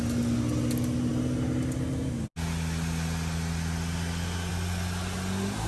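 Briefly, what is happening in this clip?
Several supercar and hypercar engines running at low speed as the cars roll past in a line, their notes overlapping and rising and falling with small blips of throttle.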